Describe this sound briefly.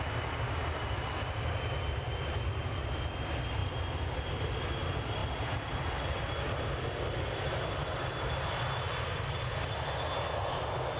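Boeing 737-500's twin CFM56 turbofans spooling up to takeoff power.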